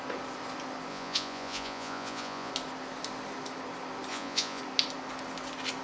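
Small wooden spoons clicking lightly against one another as they are gathered in the hand, about seven sharp ticks at uneven intervals, over a steady hiss with a faint hum.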